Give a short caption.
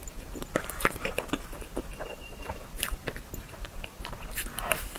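Close-miked eating of soft tiramisu from a metal spoon: wet chewing and mouth clicks coming irregularly throughout, with the spoon scooping cream from a paper box.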